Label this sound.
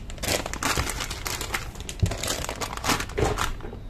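plastic packaging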